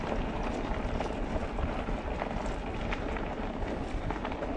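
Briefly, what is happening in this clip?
Wind buffeting the microphone and tyre noise of an e-bike riding downhill.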